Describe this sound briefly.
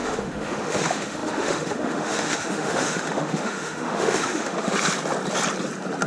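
Wind and water noise with a faint steady low hum underneath and scattered knocks and clicks.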